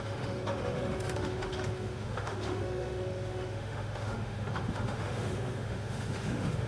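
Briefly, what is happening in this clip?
Steady running of the engine moving a wheeled boat stand with a sailboat aboard, a constant low hum with a steady whine over it and scattered knocks and rattles from the rig.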